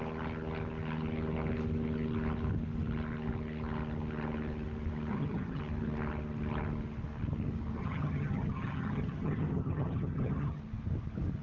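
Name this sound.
engine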